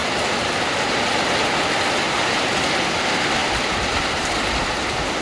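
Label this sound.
rain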